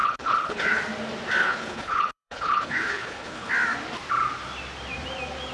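Crows cawing repeatedly, short harsh calls coming every half second to a second, with a thin wavering bird whistle about four and a half seconds in.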